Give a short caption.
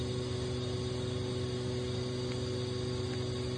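Kaeser DSD 201 oil-injected rotary screw air compressor running steadily at working pressure and temperature: a loud, constant machine hum with a steady drone and no change in pitch.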